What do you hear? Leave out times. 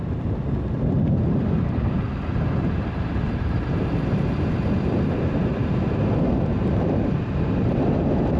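Low, fluctuating rumble of wind buffeting the microphone together with road noise from a moving vehicle.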